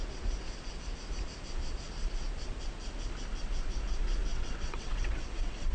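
Insects chirring in a high, evenly pulsing rhythm that stops shortly before the end. Under it is a strong low rumble of wind and riding on the dirt trail, picked up by the moving bike-mounted microphone, with a single sharp click a little past four and a half seconds in.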